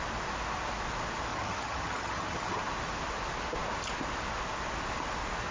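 Steady room hiss with no other sound, apart from one faint small click about four seconds in.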